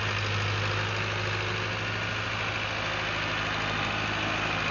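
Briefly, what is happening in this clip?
Escorts Powertrac 4455 tractor's diesel engine running steadily at one even speed, a constant low hum.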